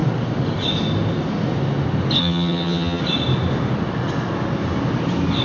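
Twin-engine jet airliner passing overhead, its engines a steady roar. Four short high chirps sound over it.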